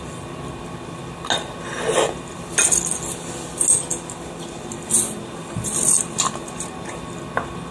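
Wooden spoon clicking and scraping against a ceramic bowl while eating: about eight light, separate clicks, with a short scrape about two seconds in.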